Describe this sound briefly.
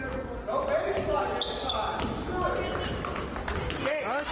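Basketball game on a hardwood gym court: a basketball bouncing as it is dribbled, among many voices of players and spectators.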